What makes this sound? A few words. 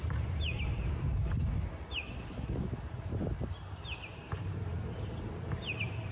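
bird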